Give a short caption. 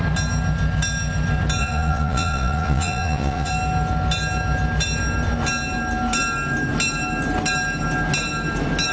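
Diesel locomotive's multi-chime air horn sounding two long blasts, a short one and a final long blast, the grade-crossing signal, over the engine's rumble as the train approaches. After the horn the locomotive and passenger cars roll past with a steady rumble and rhythmic rail clatter.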